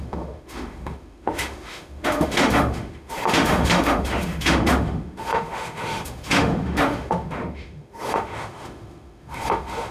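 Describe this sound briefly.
Knife cutting tomatoes on a chopping board: sharp taps of the blade against the board at an uneven pace, with runs of quick cuts between single strokes.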